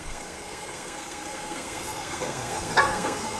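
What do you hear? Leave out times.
Narrow-gauge steam train running on the line, the wheels clattering over the rail joints with a steady rumble.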